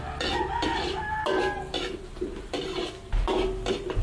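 A cooking utensil stirring and scraping a sauté of chorizo, garlic and onion in a pan. It knocks against the pan several times, the loudest about one and a half seconds in, with a cluster of knocks near three and a half seconds.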